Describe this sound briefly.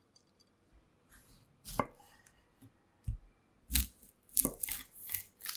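Kitchen knife slicing through cherry tomatoes onto a wooden cutting board: a run of quick, sharp cuts, after a few scattered handling knocks.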